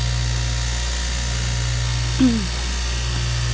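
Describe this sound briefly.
Electric straight-knife cloth cutting machine running steadily, its motor humming with a slight regular pulsing as the vertical reciprocating blade cuts through stacked layers of fabric.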